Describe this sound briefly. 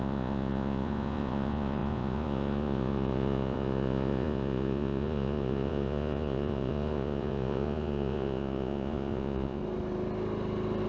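1987 Lawn-Boy 8243AE's two-stroke OMC F-series engine running at a steady speed.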